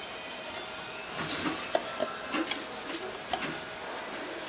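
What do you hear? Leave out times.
Irregular knocks and clatter of kitchen utensils and dishes at a food stall, over a faint steady background hum.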